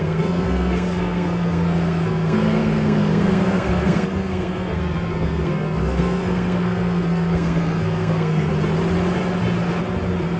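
Small DC toy motor with a yellow plastic gearbox whirring steadily as it turns a soda-can mixer drum. Its pitch rises briefly about two and a half seconds in, then settles back.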